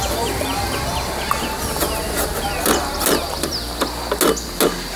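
Alaskan malamute eating freeze-dried food from a small ceramic bowl: about five sharp clacks of chewing and the bowl knocking, all in the second half.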